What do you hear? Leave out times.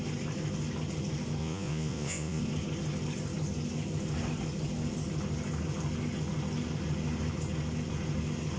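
Chicken pieces deep-frying in a wok of hot oil, a steady bubbling sizzle over a steady low hum, with a sharp metal clink or two from the skimmer against the wok.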